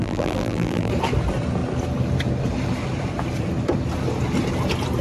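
A boat's motor running with a steady low hum, and one sharp knock about three and a half seconds in.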